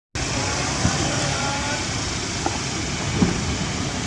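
Steady low rumble of road traffic, with a few faint short chirps and a couple of light clicks over it. The sound drops out briefly right at the start.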